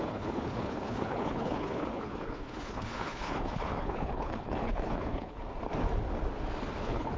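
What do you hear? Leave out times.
Steady rush of wind on the microphone and fat-bike tyres rolling over a frozen trail, with scattered short knocks and rattles as the bike goes over bumps.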